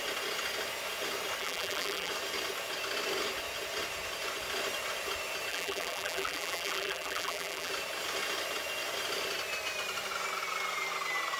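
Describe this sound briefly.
KPT KC 355+ 14-inch abrasive cut-off saw running free with no load.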